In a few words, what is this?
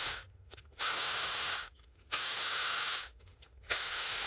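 power tool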